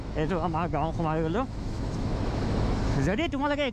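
Wind rushing over the microphone and the low drone of a motorcycle on the move, with a man talking over it. The voice drops out for about a second and a half in the middle, leaving only the wind and road rush, then comes back.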